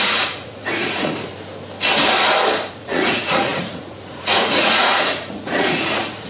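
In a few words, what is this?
hand plane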